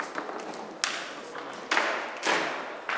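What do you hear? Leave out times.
Sharp knocks and clacks of foosball play, balls and rods striking table walls and goals, echoing in a large hall.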